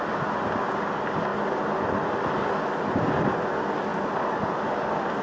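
Steady dockside rumble of idling ship and tugboat engines mixed with wind noise on the microphone, with a brief low knock about two and a half seconds in.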